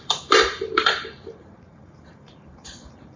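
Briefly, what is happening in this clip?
A spatula knocking and scraping against the rim and inside of a stainless-steel Thermomix mixing bowl as thick meringue is scraped out.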